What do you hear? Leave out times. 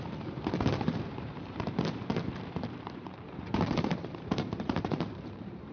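Aerial fireworks display: shells bursting and crackling in quick succession.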